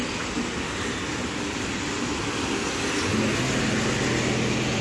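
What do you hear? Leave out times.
Electric multiple-unit suburban train running at speed, heard from its open doorway: continuous wheel and rushing noise.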